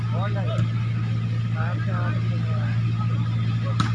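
A steady low hum runs throughout, with a few distant voices calling out about half a second in and again around two seconds.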